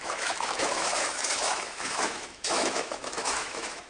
Neufchef, France - Walking in the underground mine
Walking into the underground mine. There's a very strong lack of oxygen in this interesting place. It's difficult for me. At the end of the recording, I'm walking in a ultra-thick layer of calcite.